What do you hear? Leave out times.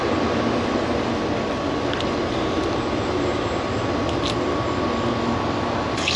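Steady rushing background noise with a faint hum, broken by scattered sharp clicks of a knife working a sand dab on a cutting board.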